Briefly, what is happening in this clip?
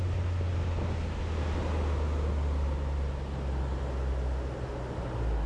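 Wind buffeting the microphone aboard an open fishing boat on choppy water.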